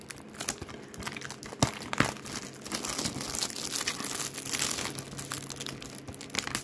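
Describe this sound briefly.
Clear plastic shrink-wrap being torn and peeled off a DVD case, crinkling and crackling in irregular bursts.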